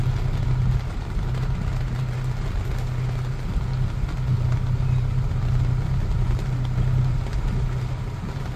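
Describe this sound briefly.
A motor idles steadily with a low hum under a steady patter of rain.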